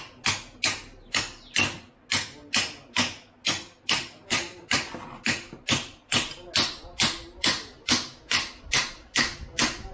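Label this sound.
hammer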